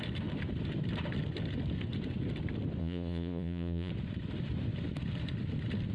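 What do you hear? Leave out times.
Wind rumbling on the microphone while riding a bicycle along a dirt forest track.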